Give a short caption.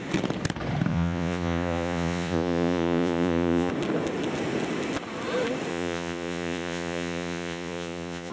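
A fireworks display going off.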